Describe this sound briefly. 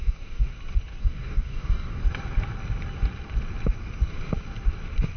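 Mountain bike rolling fast down a rocky gravel trail: a continuous low rumble of tyres on gravel with wind buffeting the microphone, and frequent short clicks and rattles as the bike goes over bumps and stones.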